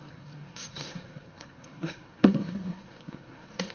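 Scattered short rustling and handling sounds, with one sharp thump about two and a half seconds in, over a faint steady low hum.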